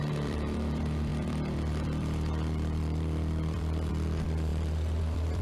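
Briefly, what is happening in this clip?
Honda 7.5 hp four-stroke outboard motor running under way.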